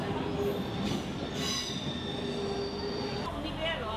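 The NS 41 'Blauwe Engel' vintage trainset rolling slowly along the platform, its running gear giving a high-pitched squeal over a steady rumble, strongest from about one and a half seconds in until near the end.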